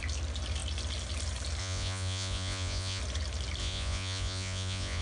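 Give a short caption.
Fish pieces in a gram-flour and cornflour coating deep-frying in hot mustard oil, just lowered in, with a dense, steady crackling sizzle.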